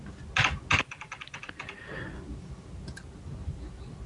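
Computer keyboard and mouse clicks: two sharp clicks about half a second in, then a quick run of faint key taps, in near silence.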